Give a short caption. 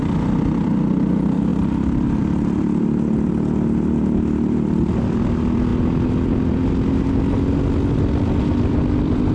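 Briggs & Stratton LO206 single-cylinder four-stroke kart engine racing, heard from a camera on the kart, its pitch rising on the straights and falling off into the corners.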